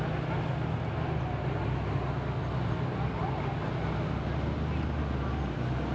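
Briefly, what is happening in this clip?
Ferrari sports-car engines running at low speed as the cars crawl past one after another, a steady low rumble.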